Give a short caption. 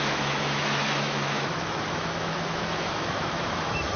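Steady rumble and wash of a steamship's engine and the sea.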